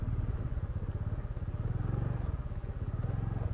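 Honda scooter's single-cylinder engine running at low riding speed, a steady fast-pulsing note that swells slightly about halfway through.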